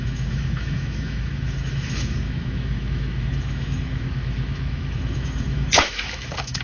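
A single shot from an AEA Challenger .357 bullpup PCP air rifle, fitted with an AEA regulator and firing a 110-grain Nielsen slug: one sharp crack about five and a half seconds in. Under it a small electric fan hums steadily, and a short high chirp repeats about every second and a half.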